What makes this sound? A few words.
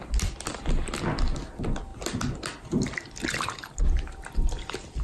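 plastic bag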